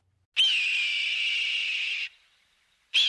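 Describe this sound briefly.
Lions growling in short rough bursts.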